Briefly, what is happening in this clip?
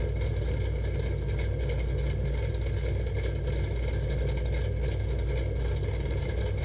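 Cammed Camaro SS V8 idling steadily through an MBRP exhaust, heard close to the tailpipes.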